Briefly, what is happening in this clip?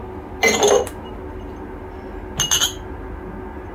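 Short clinks and knocks of a metal portafilter and small glass cups being handled at an espresso machine.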